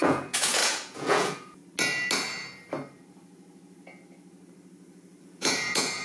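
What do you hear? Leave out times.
A hammer striking a centre punch on a square steel tube, marking drill-hole positions. The taps come in several short groups, each strike ringing briefly off the steel, over a steady low hum.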